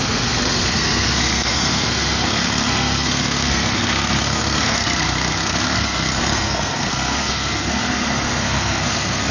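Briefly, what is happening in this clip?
Road traffic wading through floodwater: car and motorbike engines running at low speed over a steady wash of water and road noise.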